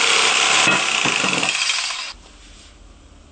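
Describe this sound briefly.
Birds chirping in short high calls.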